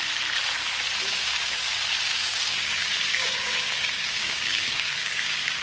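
Pieces of stingray frying in hot mustard oil in an iron kadai: a steady, even sizzle.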